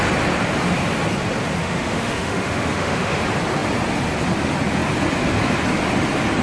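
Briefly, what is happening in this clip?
Hurricane wind and driving rain: a loud, steady rush of noise.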